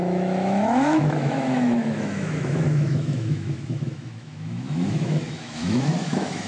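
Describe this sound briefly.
2000 Volkswagen Jetta VR6's narrow-angle six-cylinder engine revved again and again through its dual-tip exhaust.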